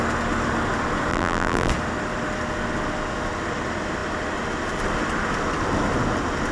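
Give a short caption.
Lotus Elise driving at a steady pace, heard from inside the cabin: continuous engine and tyre-on-road noise.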